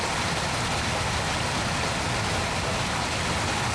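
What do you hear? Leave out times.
Steady rain falling, an even patter with no breaks.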